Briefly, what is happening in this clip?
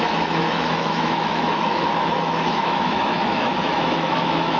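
Mortar spraying machine and its air compressor running steadily: a constant mechanical drone with a steady high whine.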